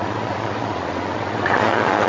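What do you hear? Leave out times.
A large tile display panel in a metal frame sliding along its track.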